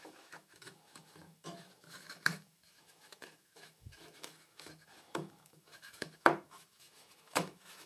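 Wooden pieces handled and fitted together by hand: irregular light knocks, taps and rubbing of wood on wood, with a few sharper knocks, the loudest about six seconds in.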